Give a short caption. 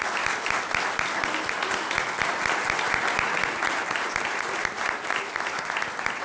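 Applause from a small group.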